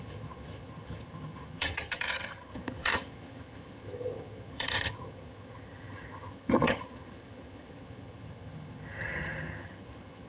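Small metal parts of a hair trimmer clicking and clinking as they are handled: a quick rattle of clicks about two seconds in, then single sharp clinks around three, five and seven seconds.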